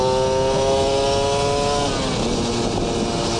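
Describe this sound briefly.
Kawasaki Ninja RR two-stroke engine through an R9 Neo Mugello carbon racing exhaust, pulling under throttle with its note slowly rising.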